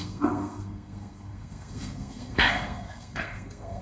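Whiteboard duster wiped across the board in short strokes, the loudest sweep about two and a half seconds in. A brief pitched sound comes about half a second in.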